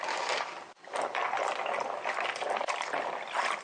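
Water splashing and sloshing in a mixing bowl as dried bael fruit slices are tipped in and rubbed by hand to wash off dust, with a brief lull about a second in.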